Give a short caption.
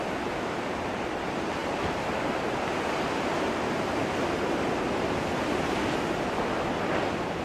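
Ocean surf: waves washing in continuously as a steady rushing that swells and eases slowly.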